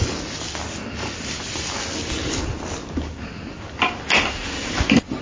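Low room noise, then a few sharp clicks and knocks about three and a half to five seconds in, as the hose and plastic parts of a canister wet-and-dry vacuum cleaner are handled. Its motor is not running.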